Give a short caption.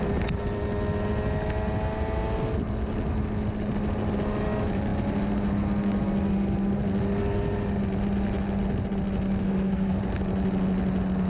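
Two-stroke sports motorcycle engine heard from on board at riding speed, over steady wind noise. It holds a steady pitch for a long stretch.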